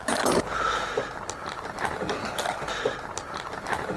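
Oven fries poured from a plastic bag into a stainless-steel wire grill basket: a brief loud clatter about half a second in, then scattered light clicks and rattles as the fries settle and the basket is handled.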